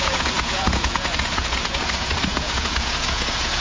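Wet concrete sliding down a concrete mixer truck's chute into a footer trench, a dense steady crackling and scraping, over the low steady rumble of the truck's engine running.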